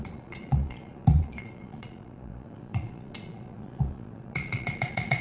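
Muddler crushing lime slices and mint in a glass mason jar: a handful of irregular dull thuds, the loudest about one and a half seconds in, then a quick run of about eight taps near the end.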